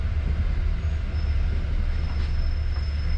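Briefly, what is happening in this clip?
Bus running along the road: a steady low rumble of engine and road noise.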